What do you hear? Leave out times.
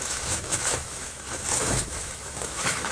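Hands handling a taped cardboard parcel and its plastic packaging: irregular crinkling and rustling.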